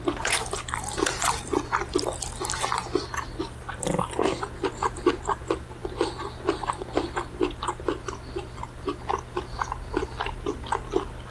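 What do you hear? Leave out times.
Close-miked chewing and biting of spicy chicken gizzard curry with rice and lettuce salad: a continual run of wet mouth clicks and crunches, with a spoon now and then against the steel plate.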